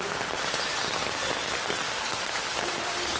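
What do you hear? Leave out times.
Steady, heavy rain falling on wet concrete and the leaves of potted plants: a dense, even patter of drops.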